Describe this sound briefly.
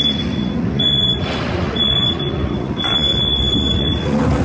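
Gym wall-mounted interval timer's countdown.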